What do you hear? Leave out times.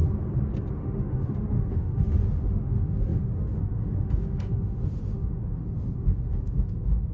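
Porsche 718 Cayman GTS's naturally aspirated 4.0-litre flat-six heard from inside the cabin while driving.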